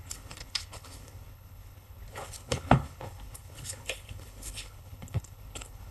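A scattering of small clicks and snaps from handling a Mercedes-Benz key fob and its plastic housing, the loudest about two and a half seconds in.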